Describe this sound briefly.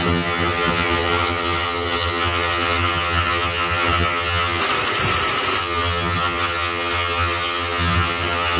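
Angle grinder running at full speed with a steady high whine, its cutting disc grinding through a steel bar and into the concrete surface beneath.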